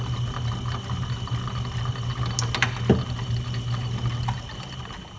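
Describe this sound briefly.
1936 Atlas 12-inch metal lathe running in back gears while a parting tool cuts off the workpiece.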